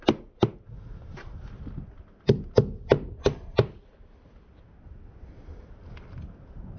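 Hammer driving nails through the nailing slots of vinyl board and batten siding into the plywood wall: four quick blows, a pause of about two seconds, then five more blows, and two lighter taps near the end.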